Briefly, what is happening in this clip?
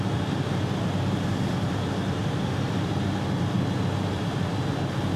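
Steady roar of a glassblowing workshop's gas-fired furnace burners and blowers, with three sharp clinks spread through.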